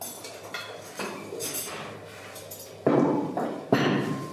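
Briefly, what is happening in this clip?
A metal ladle and ceramic tableware clinking and scraping as soup is ladled from a ceramic tureen into bowls.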